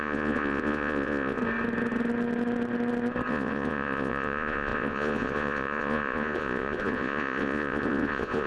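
Peugeot 208 R2 rally car's four-cylinder engine under hard driving, heard from inside the cockpit, its note stepping down and back up several times as gears change. Gravel clicks and rattles against the car throughout.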